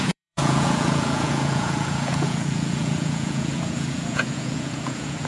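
Steady low engine hum, like a motor vehicle running, over faint outdoor background noise; the sound drops out completely for a moment about half a second in.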